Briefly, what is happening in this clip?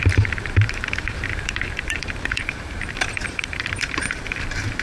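Scattered sharp clicks and metallic clinks from bicycles and bike-polo mallets in play.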